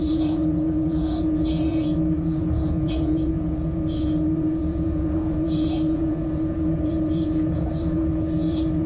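Electric freight locomotive running along the track, heard from inside its cab: a steady hum with a strong constant tone over the low rumble of the wheels on the rails, with short higher-pitched sounds recurring about once a second.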